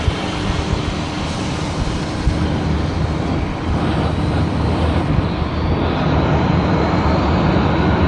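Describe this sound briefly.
Jet airliner engines running as the aircraft moves along the runway, a steady rushing sound over a low rumble.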